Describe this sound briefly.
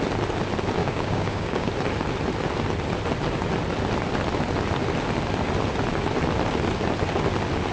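Steady rain falling on wet pavement.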